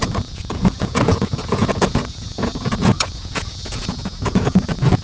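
Metal wire smoker racks rattling and clinking as they are slid back into the rack supports of an electric smoker cabinet, with a few sharper metal knocks.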